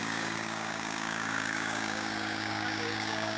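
New Holland 3630 TX tractor's three-cylinder diesel engine running steadily at raised revs, hitched to two disc harrows in tilled soil.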